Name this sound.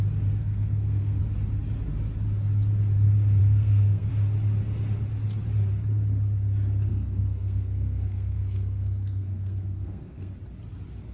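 hum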